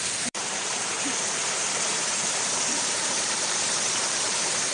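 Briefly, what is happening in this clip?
Water spilling down a small man-made rock cascade into a pond.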